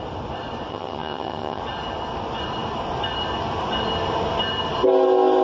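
Approaching freight train: a steady rumble slowly growing louder. Then, about four and a half seconds in, the locomotive's air horn sounds a chord for about a second.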